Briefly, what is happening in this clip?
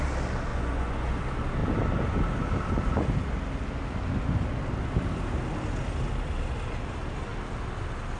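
Road traffic noise heard from a car driving along a busy road: a steady low rumble of engine and tyres, with other vehicles going by.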